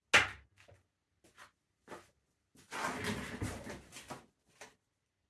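A single sharp knock a little under half a second in, a few light taps, then about a second and a half of shuffling and rustling as a man sits down heavily into a padded office chair, and one last small tap.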